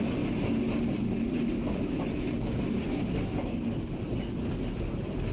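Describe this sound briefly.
Maltanka narrow-gauge park railway train running steadily, heard from an open carriage: a continuous rumble of wheels on the track with a few brief clicks.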